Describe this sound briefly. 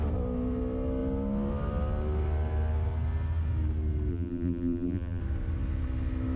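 Aprilia Tuono V4 Factory's V4 engine heard from the rider's seat, its revs climbing and dropping again and again through accelerations and gear changes.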